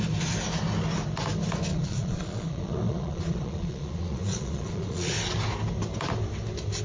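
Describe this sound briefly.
Two page turns in a hardcover photo book.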